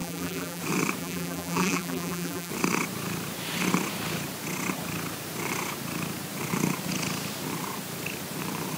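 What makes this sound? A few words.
cat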